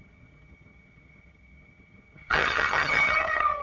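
A cat yowling once, loudly, a little over two seconds in: a harsh screech lasting just over a second, its pitch falling at the end. Before it there is only a faint steady hum.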